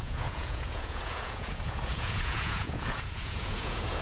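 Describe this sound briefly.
Wind buffeting the microphone while skiing downhill, with skis scraping across packed snow that swells into a louder hiss several times during turns.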